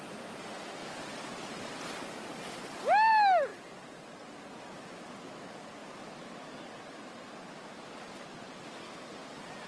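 Ocean surf washing and breaking steadily on the shore. About three seconds in, one loud high call rises and falls in pitch over less than a second.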